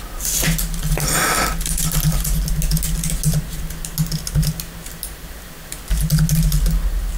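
Typing on a computer keyboard: quick irregular keystrokes that thin out around the middle and pick up again near the end.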